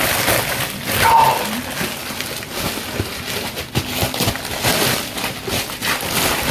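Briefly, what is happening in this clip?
Bubble wrap crinkling and crackling as a wrapped PC power supply is handled and lifted, with its attached cables rustling and clicking against each other.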